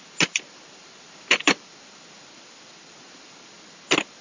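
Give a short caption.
Computer keyboard keystrokes.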